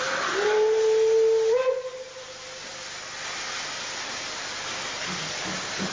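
Steam locomotive whistle blown once for about a second and a half, its pitch stepping up just before it cuts off, over a steady hiss of steam. Near the end, the soft exhaust beats of a steam locomotive working slowly come in, about three a second.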